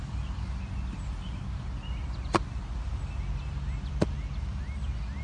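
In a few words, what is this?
shoe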